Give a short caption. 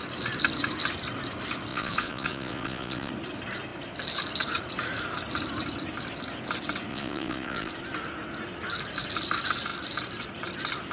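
Night insects chirring.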